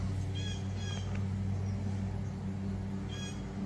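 Three short bird calls, about half a second in, a second in and about three and a half seconds in, over a steady low hum.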